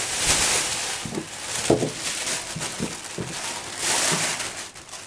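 Thin plastic carrier bag being handled, rustling and crinkling, with a couple of light knocks about one and a half seconds in.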